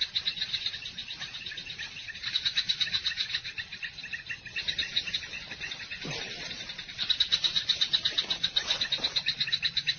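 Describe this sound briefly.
Night chorus of insects and frogs: a steady high trill throughout.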